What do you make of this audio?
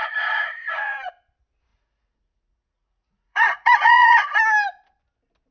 Sound effects > Animals
250820 104023 PH Roosters
Roosters. (Take 2) Recorded in the surroundings of Santa Rosa (Baco, Oriental Mindoro, Philippines)during August 2025, with a Zoom H5studio (built-in XY microphones). Fade in/out applied in Audacity.